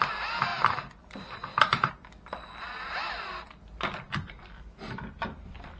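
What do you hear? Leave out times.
Cordless drill running in a few short spurts on a screw in a plastic electrical switch box, among light clicks and rattles of the box and cable being handled.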